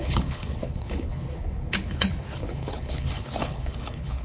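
Paper banknotes and a clear plastic cash envelope being handled: faint rustling with scattered soft clicks as bills are pulled out and moved.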